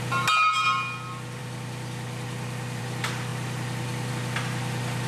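Forklift engine idling with a steady hum. A short metallic ring sounds about half a second in, and two faint clicks follow later.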